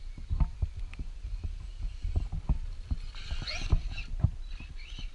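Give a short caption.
Traxxas Maxx RC monster truck being driven in short bursts: its electric motor whining up with a rush of tyre noise several times, amid frequent irregular low thumps.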